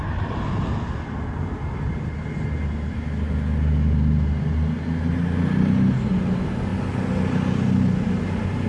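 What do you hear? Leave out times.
Passenger train passing beneath a footbridge. A steady low drone that builds as it approaches.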